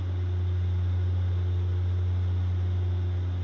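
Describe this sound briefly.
Cabin drone of a DHC-8-Q400's turboprop engines and propellers during the climb, heard from a window seat beside the propeller.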